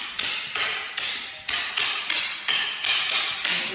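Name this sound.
sticks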